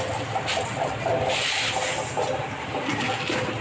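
Granulated sugar poured from a lid into an aluminium kadai: a short hissing rush of grains about one and a half seconds in.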